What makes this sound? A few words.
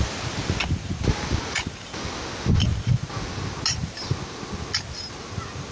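hoe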